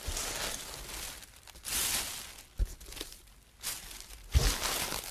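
Crinkly shredded paper packing fill rustling in several bursts as handfuls are scooped out of a cardboard box and pushed into a bag, with a couple of dull bumps against the box.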